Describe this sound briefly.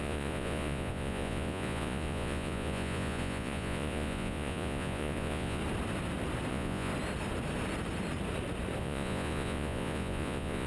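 Steady wind rush and engine drone of a BMW F650GS motorcycle riding along at a constant speed.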